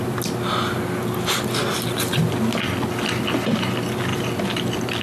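Chewing of a freshly peeled, salt-grilled shrimp: soft, scattered wet mouth clicks, over a faint steady hum.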